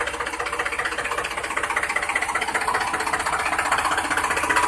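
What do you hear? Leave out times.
Small electric motor and gear train of a homemade miniature tractor running steadily, a fast, even buzzing tick.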